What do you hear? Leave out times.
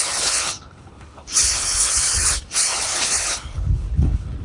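Two hissing bursts of pressurised spray.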